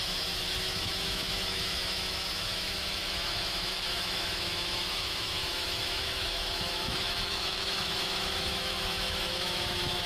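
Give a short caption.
Blade 350 QX quadcopter hovering close by: its four brushless motors spinning carbon fiber propellers give a steady, many-toned whine and buzz. The owner finds it pretty quiet.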